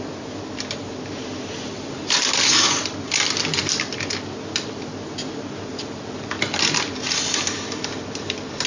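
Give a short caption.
Silicone spatula scraping through fudge batter in a tin lined with baking paper, the paper crinkling in short bursts of crackly scraping, over a faint steady hum.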